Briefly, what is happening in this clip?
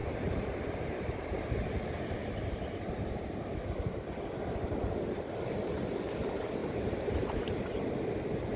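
Steady rushing of surf breaking and washing up a sandy beach, mixed with gusty wind on the microphone.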